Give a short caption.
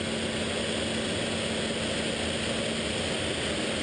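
BAC Jet Provost in flight, heard from inside the cockpit: its Viper turbojet and the airflow make a loud, steady rushing noise.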